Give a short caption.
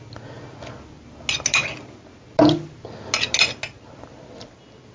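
A metal spoon clinking against a drinking glass and a plastic food-processor bowl as spoonfuls of liquid are ladled across.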